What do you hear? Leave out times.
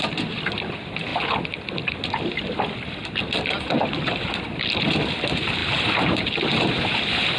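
Water rushing and splashing against the hulls of a Prindle 16 catamaran under sail, with many irregular slaps from the chop and wind buffeting the microphone.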